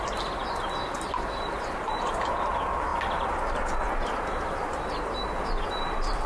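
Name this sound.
ambience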